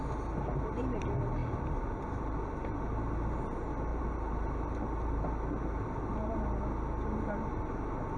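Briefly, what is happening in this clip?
Car driving along a dirt and gravel track, heard from inside the cabin: a steady low rumble of engine and tyres on the rough surface.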